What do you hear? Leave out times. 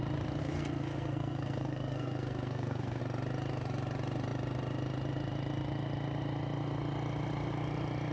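Motorcycle engine running at a steady speed, heard from on the moving bike, its note steady over continuous riding noise.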